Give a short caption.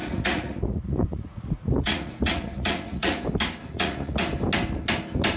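A hammer striking a steel crowbar wedged into the door seam of a safe, driving it in to pry against the bolt: sharp metal-on-metal clangs with a brief ring. Four blows, a short pause.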